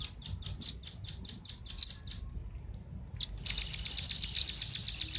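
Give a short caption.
Velvet-fronted nuthatches calling.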